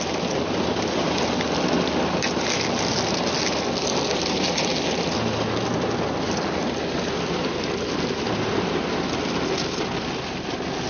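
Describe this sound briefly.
Steady rain on a car's roof and windows, heard from inside the cabin.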